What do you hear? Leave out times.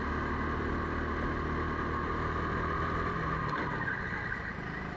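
Go-kart motor running at race speed on an indoor track, its pitch drifting up and down as the kart brakes and accelerates through the corners.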